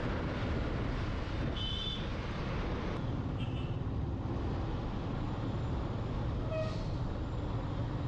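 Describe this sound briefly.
Steady street traffic noise.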